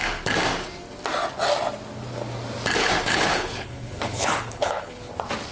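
Kitchen knife knocking and cutting on a plastic cutting board in irregular strokes as galangal root is sliced and bruised, with a garlic clove crushed under the flat of the blade near the end.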